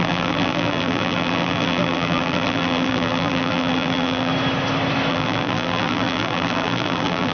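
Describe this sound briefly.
Self-propelled forage harvester running steadily while cutting and chopping green forage, a continuous mechanical hum with a steady high whine.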